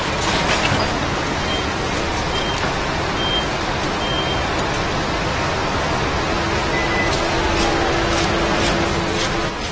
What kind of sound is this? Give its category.
Soundscapes > Urban